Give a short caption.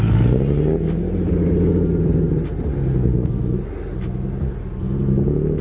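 Nissan 370Z's V6 running through a Tomei Ti titanium exhaust as the car pulls away and accelerates.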